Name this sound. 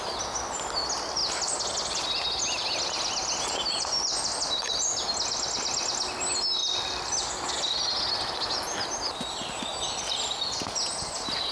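songbirds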